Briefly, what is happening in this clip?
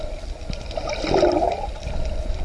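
Muffled underwater sound picked up by a submerged camera: a steady faint hum with gurgling water and scattered sharp clicks and knocks.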